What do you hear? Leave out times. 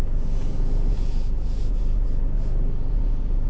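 Car being driven.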